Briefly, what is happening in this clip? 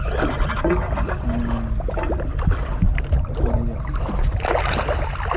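Sea water sloshing and lapping against a small boat's hull over a steady low rumble, with a few sharp knocks.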